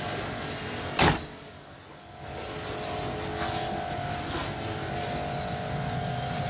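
A single loud slam about a second in, a Maruti Omni van's door being shut, over a steady background noise.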